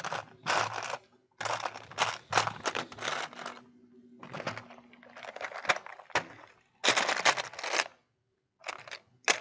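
Loose Lego pieces clattering and rattling in a plastic sorting tray as hands sift through them, in a run of short irregular bursts. The tray is lifted and shifted on the table, with the pieces rattling inside it.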